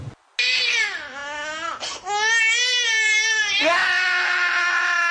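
A baby crying in three long, wavering wails, after a brief silence at the start.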